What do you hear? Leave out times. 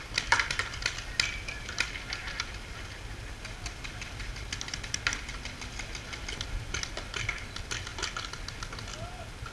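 Paintball markers firing during a game: light, sharp pops at irregular intervals, sometimes in quick strings.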